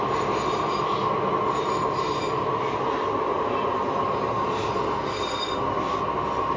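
A forge running: a steady rushing noise with a continuous whine in it.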